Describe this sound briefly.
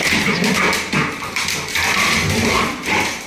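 Several dogs play-fighting, with barks and whimpers over constant scuffling and claw clicks on a tile floor.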